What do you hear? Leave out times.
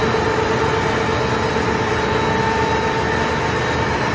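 Feed extrusion production line machinery running: a steady industrial drone with a constant hum of several steady tones.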